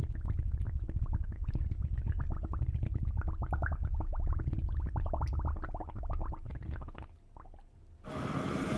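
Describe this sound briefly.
Water sloshing and rushing with a low rumble.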